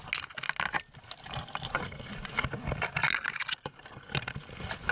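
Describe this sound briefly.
Rustling and scraping of dry branches and twigs brushing against a head-mounted camera and clothing as someone pushes through dead brush, with many irregular sharp snaps and clicks.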